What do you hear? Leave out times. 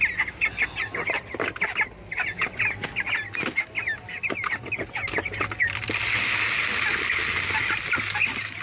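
A flock of young white broiler chickens peeping and clucking continuously as they crowd around a feeder.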